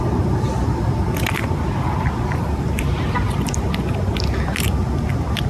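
Small, scattered clicks and handling noises close to the microphone as a panfish is unhooked and the hook rebaited by hand, with one sharper click about a second in, over a steady low background rumble.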